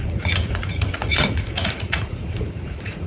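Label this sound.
timing chain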